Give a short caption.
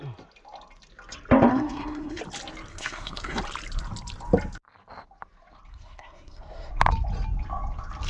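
Water splashing, pouring and dripping, with scattered knocks and clatter of handling; the sound breaks off and changes a few times.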